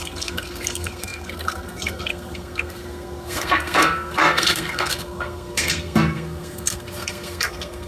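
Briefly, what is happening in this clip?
Raccoons' claws and paws clicking, tapping and scraping on an aluminium window track and glass as they feed.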